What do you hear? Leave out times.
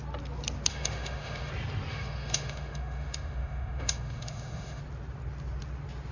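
Scattered small clicks of hand tools and a root ball being handled.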